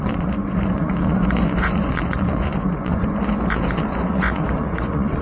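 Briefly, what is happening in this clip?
Bicycle riding along a paved road.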